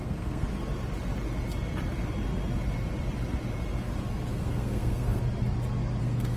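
A steady low machine drone with a hum, growing slightly louder about four and a half seconds in, while a push broom sweeps dust and chips across a concrete slab.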